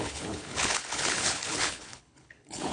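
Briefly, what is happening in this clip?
A knife sawing back and forth through the hard, crusty crust of a rustic bread loaf, the crust crunching and crackling with each stroke. The loaf's paper wrapping crinkles underneath.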